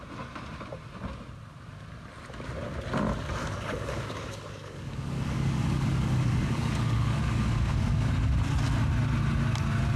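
Toyota 4Runner's 4.0-litre V6 running at low revs off-road, with a single sharp knock about three seconds in. From about halfway the engine grows louder and steady as the lifted SUV crawls over a concrete ledge under load.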